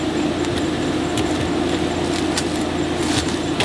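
Honeybees buzzing inside wooden hive boxes, a steady drone, with a few light knocks as the boxes are handled.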